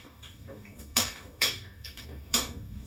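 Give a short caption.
Metal chopsticks and a spoon clinking against bowls and a metal serving tray during a meal: a run of sharp, separate clinks, some with a brief ring.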